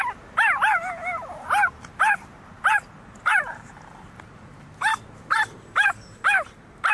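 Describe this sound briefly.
Yorkshire terrier barking repeatedly at an apple on the ground: short, high-pitched yaps in quick runs of several.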